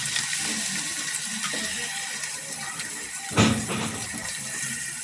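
Chopped onions sizzling in hot oil in a steel kadhai: a steady frying hiss. A brief clatter about three and a half seconds in as the spatula scrapes the bowl.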